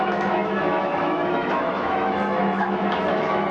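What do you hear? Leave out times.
The church's restored ring of bells being rung by rope from the ringing chamber below. Strike follows strike without a break, the notes overlapping into a continuous ringing.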